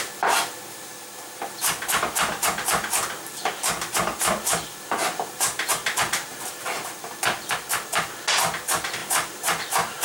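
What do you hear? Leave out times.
Kitchen knife chopping garlic on a plastic cutting board.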